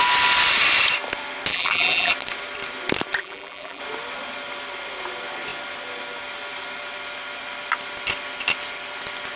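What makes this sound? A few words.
air blow gun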